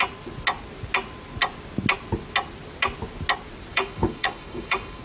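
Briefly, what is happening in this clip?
Table clock ticking: a steady run of evenly spaced, sharp ticks.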